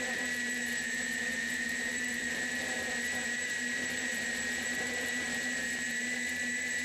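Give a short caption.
MX400 quadcopter's electric motors and propellers running in flight, a steady high-pitched whine heard from the drone's own onboard camera.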